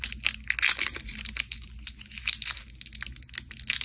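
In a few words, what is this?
plastic wrap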